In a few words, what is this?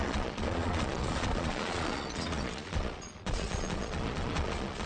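gunfire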